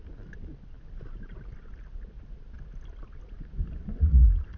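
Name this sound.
water splashing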